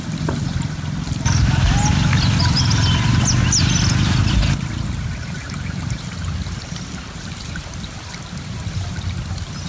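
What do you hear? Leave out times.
A wet cast net being gathered and arranged by hand, water trickling and dripping from it, over a low steady rumble.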